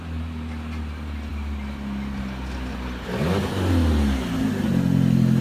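Old Toyota sedan drift car's engine running as it comes down the road, then revving up sharply about three seconds in as it swings past close, and held loud at high revs from about four and a half seconds in as it slides with the tyres smoking.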